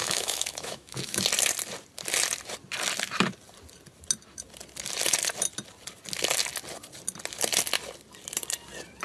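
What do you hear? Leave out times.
Slime squeezed and kneaded by hand.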